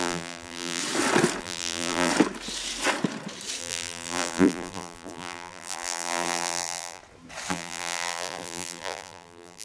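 Gravel being tipped out of a plastic bucket, the stones pouring and rattling onto a bed of gravel in several rushes, with a few sharper knocks among them.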